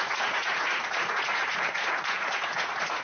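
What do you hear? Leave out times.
Audience applause.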